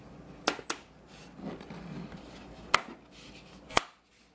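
Plastic case tabs of a SVINZ SDC008 clock snapping into place as the case halves are pressed together: four sharp clicks, two close together about a second in, then one about three seconds in and a last one a second later, with plastic rubbing and handling between.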